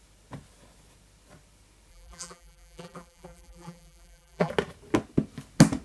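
Plastic food-storage container handled and its lid pressed shut. A few soft taps come first, then a quick run of sharp plastic clicks and knocks about four and a half to five and a half seconds in.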